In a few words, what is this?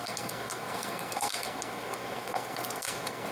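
laptop parts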